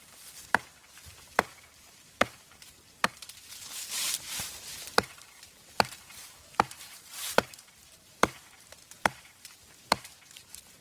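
Handmade Danish-style flint axe chopping into a small tree's trunk: a steady run of sharp blows, a little more than one a second.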